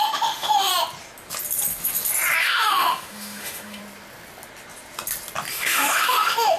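Baby laughing in three squealing bursts, each falling in pitch: one at the start, one about two to three seconds in, one about six seconds in.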